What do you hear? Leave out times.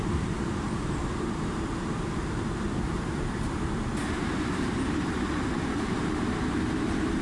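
A passenger train running along the track, heard from inside the carriage.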